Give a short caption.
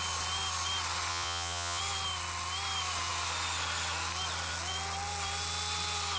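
Worx 40-volt cordless chainsaw cutting into a poplar trunk.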